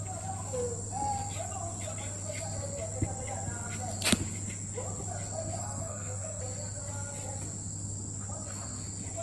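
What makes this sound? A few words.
whiteboard marker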